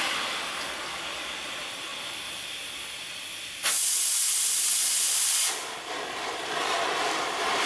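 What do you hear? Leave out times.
Oxy-fuel cutting torch with a circle-cutter attachment cutting steel plate.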